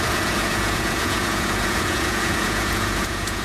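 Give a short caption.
Jeep Wrangler engine idling steadily.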